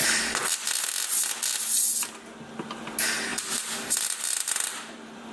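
MIG welder laying spot welds on a car's steel sill flange: two bursts of arc crackle with sharp pops, each about two seconds long, separated by a short pause.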